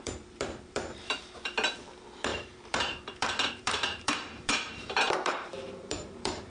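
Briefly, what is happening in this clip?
Light hammer strikes driving small nails through a metal heel plate into a stacked leather boot heel.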